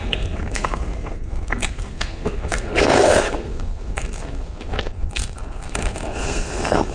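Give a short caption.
Close-miked biting and chewing of crusty crumb-coated bread buns: the crisp crust crunches and crackles with each bite.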